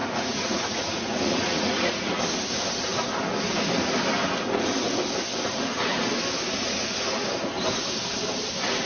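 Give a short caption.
2-6-0 steam locomotive running slowly, heard from its cab.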